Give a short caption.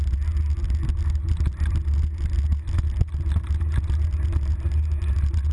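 Steady low rumble of wind and vibration on a handlebar-mounted GoPro on a mountain bike riding fast downhill, with a constant scatter of small clicks and rattles from the bike over the rough dirt trail.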